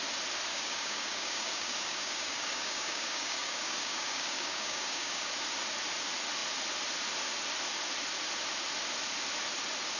觀音瀑布, 埔里鎮 Nantou County - waterfalls
waterfalls
Zoom H2n MS+ XY